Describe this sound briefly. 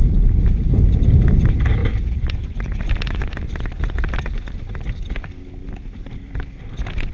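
Wind rumbling on the microphone and tyres rolling over a dirt singletrack as a Giant Full-E+ electric mountain bike descends, with frequent sharp clicks and rattles from the bike over bumps.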